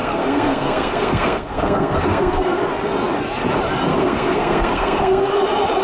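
Dirt bike engine running, its pitch wavering slightly, with a brief drop in level about one and a half seconds in.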